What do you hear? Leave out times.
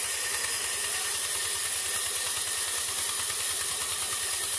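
Large vertical band sawmill running steadily: a loud, even mechanical drone with a strong high hiss, unchanging throughout.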